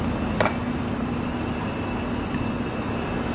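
Steady city traffic noise with a constant low engine hum, and one sharp click about half a second in.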